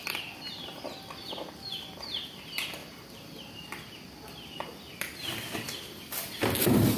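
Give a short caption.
Cats and a dog eating dry kibble, with soft crunching clicks.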